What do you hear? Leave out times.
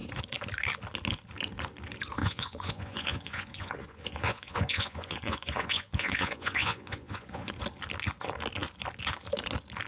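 Close-miked chewing of partly frozen raw silver pomfret (butterfish) sashimi: a steady run of crunches and wet mouth clicks as the cold slices are bitten and chewed.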